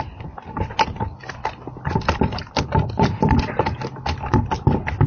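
A landed fish thrashing in the landing net against the kayak: a rapid, irregular run of taps and knocks.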